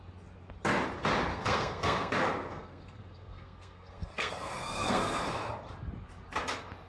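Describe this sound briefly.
A rapid run of about five hammer blows on steel.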